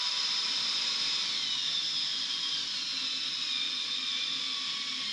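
Cordless rotary tool with a two-flute milling bit, running as a high-pitched whine that sags slowly in pitch as it cuts out bubble voids in soft, freshly cast epoxy resin.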